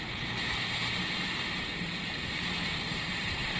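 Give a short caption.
Rubber boat under way, its engine a steady low hum under an even hiss of water and wind.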